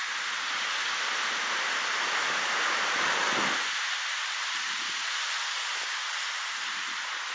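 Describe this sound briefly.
Ocean surf washing onto the shore.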